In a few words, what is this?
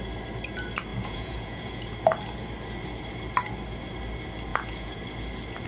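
glass bowl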